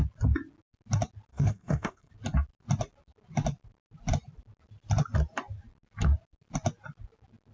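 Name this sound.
computer mouse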